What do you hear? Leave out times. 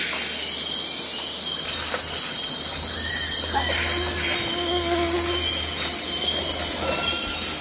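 Steady high-pitched chorus of insects.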